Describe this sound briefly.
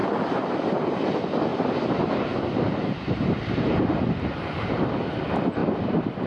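Airbus A350-900's Rolls-Royce Trent XWB turbofans spooling up to takeoff thrust.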